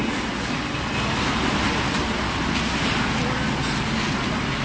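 Vacuum skin packaging machinery running with a steady hum and hiss.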